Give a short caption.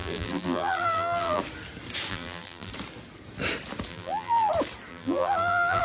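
A black kitten gives four drawn-out yowling meows.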